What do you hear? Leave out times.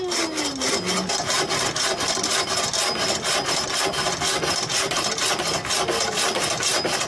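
Electric angle grinder with a sanding disc running against the steel blade of a knife.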